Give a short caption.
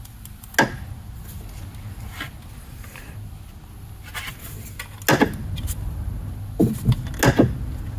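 Hand tools clicking and clinking against the metal of a diesel engine's fuel pump sprocket as its bolts are worked loose: scattered sharp single clicks.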